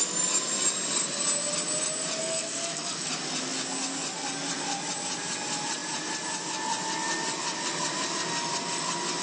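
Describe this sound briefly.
Small intermeshing-rotor helicopter starting up on the ground.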